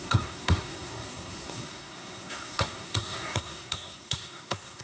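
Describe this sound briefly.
Hammer tapping a two-groove V-belt pulley onto an electric motor's shaft.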